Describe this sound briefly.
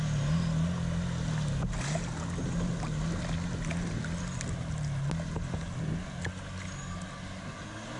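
A Sea-Doo GTI jet ski's two-stroke engine revs up and pulls away across the water.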